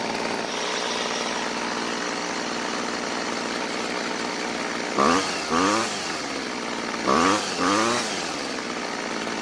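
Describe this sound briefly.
Homelite string trimmer's small two-stroke engine idling steadily.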